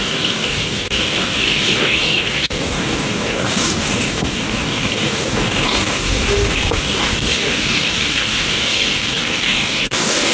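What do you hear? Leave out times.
Chicken pieces deep-frying in a large iron kadai of hot oil, sizzling and crackling steadily.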